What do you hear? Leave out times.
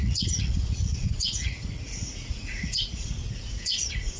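A bird chirping over and over.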